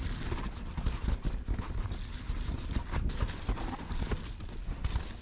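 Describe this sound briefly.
YT mountain bike descending a rough dirt and rock trail, heard from a camera on the rider: tyres rumbling over dirt and gravel, with frequent knocks and rattles as the bike hits rocks. Wind buffets the microphone.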